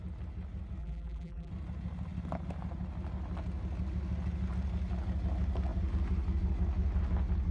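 A 1994 Camaro Z28's V8 engine idling steadily, with a fast, even low pulse that grows a little louder toward the end.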